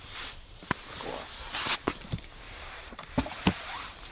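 Rustling close to the microphone with about five sharp clicks and knocks, the two loudest near the end, as an ice angler handles a small perch and his fishing gear.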